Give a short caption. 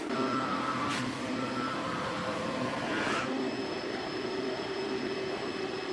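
Hand saw cutting through a pine block clamped in a vise, in rapid, even rasping strokes.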